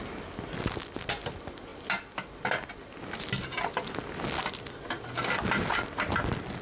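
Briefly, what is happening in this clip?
Repeated clicks, taps and scrapes of a black cover being slid and pressed onto the sheet-metal chassis of a car radio head unit, as it is worked into place by hand.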